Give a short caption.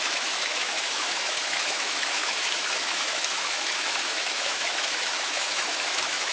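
Small mountain waterfall splashing down over rocks: a steady rush of falling water.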